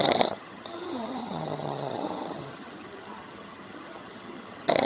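Sleeping pug snoring: a loud snore at the start and another near the end, with a softer, wavering whistle in the breathing between them.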